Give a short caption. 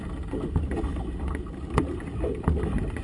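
Gusty wind buffeting the camera microphone over choppy water slapping a small boat's hull: a rough, uneven low rumble.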